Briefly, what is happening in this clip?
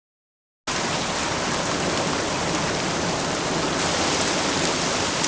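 Steady rain falling on a car, heard from inside the cabin.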